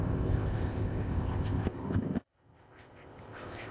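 A steady low mechanical hum over a flock of ducks and geese in their pen, cut off suddenly about two and a half seconds in, after which quieter outdoor sound with the flock slowly comes up.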